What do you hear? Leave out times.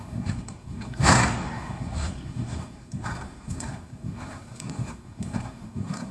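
Hoofbeats of a ridden 14.2 hand pony moving round a sand arena, a run of low, even thuds.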